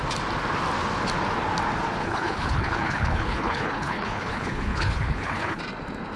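Steady outdoor rush of wind and road traffic, with low wind buffets on the microphone twice in the middle.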